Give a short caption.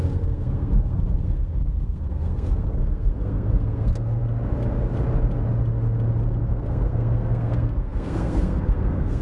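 Cabin sound of a 2011 Toyota RAV4 on the move.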